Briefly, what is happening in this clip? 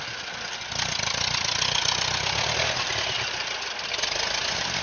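Tractor engine running steadily.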